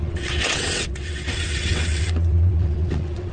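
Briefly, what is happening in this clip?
Hand tools clicking and scraping on metal as the bolts holding a 5.3 V8's oil pump are worked out.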